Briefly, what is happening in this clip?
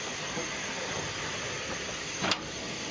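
Steam locomotive standing at a platform with a steady hiss of escaping steam.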